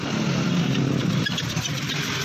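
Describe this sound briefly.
Steady road-traffic background noise.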